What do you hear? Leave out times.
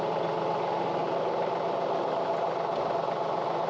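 Branson 2515 compact tractor's diesel engine running steadily while its boom pole hoists a roof truss.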